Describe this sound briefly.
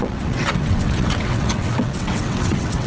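Puppies' claws scratching and clicking on a hard plastic duck decoy and concrete as they clamber over it, with scattered sharp taps.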